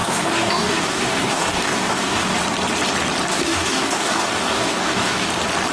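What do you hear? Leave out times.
Beef stew broth simmering in a wok-style pan with a steady hiss, and a few sharp clacks of a wooden spatula and spoon against the pan as it is stirred.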